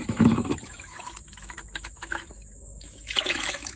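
Liquid herbicide poured from a plastic bottle into a sprayer tank of water, splashing and gurgling in two bursts, one at the start and one a little after three seconds, with light taps and clicks between.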